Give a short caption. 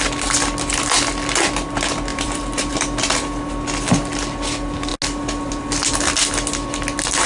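Crinkling and sharp snaps of foil-wrapped trading-card packs being handled and stacked, scattered irregularly, over a steady faint hum.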